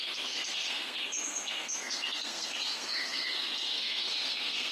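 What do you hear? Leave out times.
Hot oil sizzling and crackling steadily around peyaju, lentil-and-onion fritters, deep-frying in a pan.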